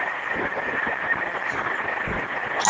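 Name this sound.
computer mouse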